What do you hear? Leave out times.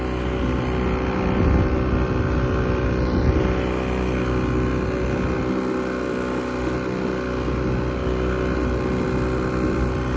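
Boat's outboard motor running steadily under way at a constant speed.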